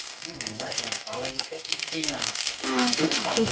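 Thin plastic snack packet crinkling as it is squeezed and shaken empty onto a plate. Voices talk over it, louder near the end.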